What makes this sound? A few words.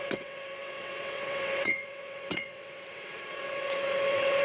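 hammer on anvil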